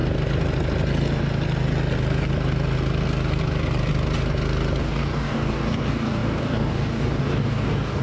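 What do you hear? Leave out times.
Troy-Bilt Storm 2410 two-stage snowblower's single-cylinder PowerMore engine running steadily under load as it cuts and throws snow.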